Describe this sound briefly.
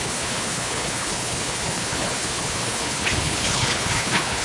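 Steady hiss with a faint low hum.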